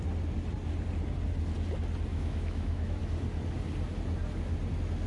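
Open motorboat running steadily at sea: a constant low engine hum under the rush of water and wind buffeting the microphone.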